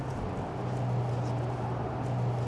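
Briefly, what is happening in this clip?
A gloved hand rubbing olive oil over a raw cod fillet on a wooden cutting board, over a steady low hum.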